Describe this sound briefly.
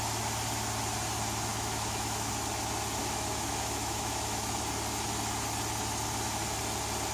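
A 1998 Oldsmobile Bravada's 4.3-litre V6 running steadily, heard from inside the vehicle.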